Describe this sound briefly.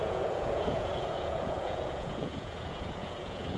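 Outdoor airport noise: a broad, distant aircraft engine rumble that gradually fades, with wind buffeting the microphone.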